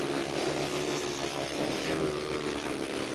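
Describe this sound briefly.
Several solo grasstrack racing motorcycles running hard round the track, their engine notes overlapping and rising and falling a little in pitch.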